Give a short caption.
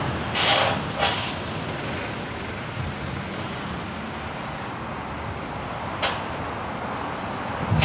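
A hand tool knocks and scrapes on the steel frame of a Jeep Wrangler chassis, giving five short, sharp sounds spread over steady background noise.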